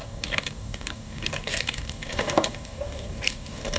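Screwdriver turning the green ground screw on a wall light switch to clamp a bare copper ground wire: small irregular metallic clicks and scrapes.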